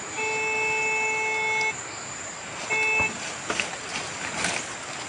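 Metal detector giving a steady beep for about a second and a half, then a second short beep: the detector's target signal over buried metal.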